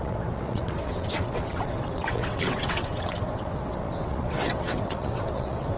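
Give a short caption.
A hooked channel catfish thrashing at the water's surface beside an aluminium boat.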